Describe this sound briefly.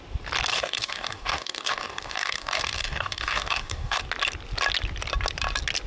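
River snail shells clattering against each other and the clay pot as they are poured, with some water, into a wicker basket.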